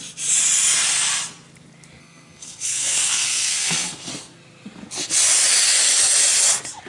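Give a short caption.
A rubber balloon being blown up through the nose.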